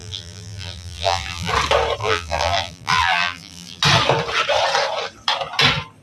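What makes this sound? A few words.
frying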